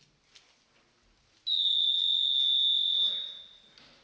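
A single long whistle blast: one steady high note starting a little under two seconds in, held for about a second and a half and then fading. It is typical of the timekeeper's whistle that ends a kendo demonstration bout when time is up.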